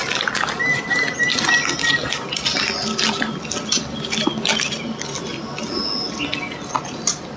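Footsteps of several people walking on a wet road: light, irregular taps and crunches. Faint high bird chirps sound now and then, one a quick run of repeated notes.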